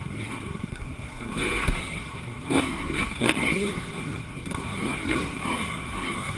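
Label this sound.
motorcycle engine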